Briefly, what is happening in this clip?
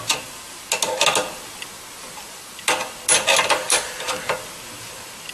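Open-end wrenches clicking and clinking against brass compression fittings as the test pressure gauge's connections are tightened down: irregular clusters of light metallic ticks with short pauses between.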